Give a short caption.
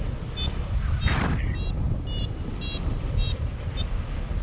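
Wind buffeting the microphone in flight.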